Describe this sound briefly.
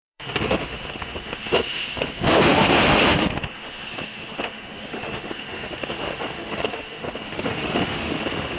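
A rigid inflatable boat running at speed on open sea: wind buffeting the microphone over rushing water and spray.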